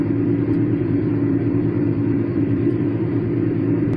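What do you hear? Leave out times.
Steady mechanical hum of a motor or fan running, even in level throughout, with a few faint clicks.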